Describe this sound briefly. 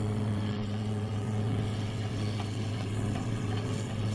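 John Deere 670G motor grader's diesel engine running steadily as the machine drives along a dirt road, a strong low hum whose level jumps abruptly a few times.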